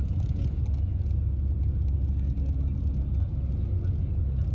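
Bus running on the road, a steady low engine and road rumble.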